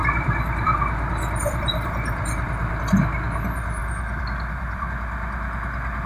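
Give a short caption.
Crawler bulldozer's diesel engine running under load while its blade pushes soil: a steady low rumble.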